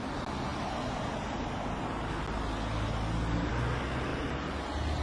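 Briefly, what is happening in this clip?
Road traffic: a steady rush of passing cars.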